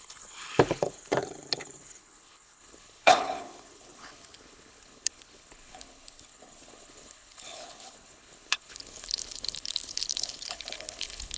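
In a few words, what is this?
frying food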